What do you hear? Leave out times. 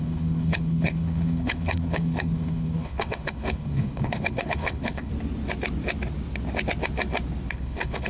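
Canon EOS Rebel SL2's control dial clicking detent by detent as it is turned, heard through the camera's own built-in microphone.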